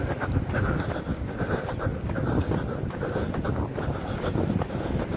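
Heavy breathing and footfalls of a person jogging on sand while carrying the recording phone, in a rough repeating rhythm.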